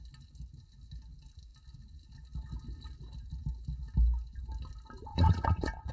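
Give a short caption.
Water noise picked up by a camera underwater: a muffled low rumble with soft pulses.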